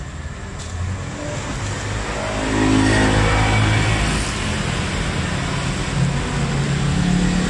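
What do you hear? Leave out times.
Steady rumble of road traffic.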